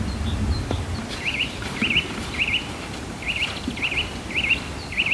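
A small songbird calling: one short, wavering note repeated about seven times, roughly twice a second, starting about one and a half seconds in, over faint steady background noise.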